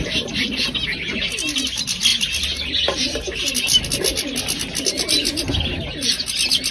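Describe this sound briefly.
Several domestic canaries singing and chirping at once, a dense, continuous chatter of trills and twitters.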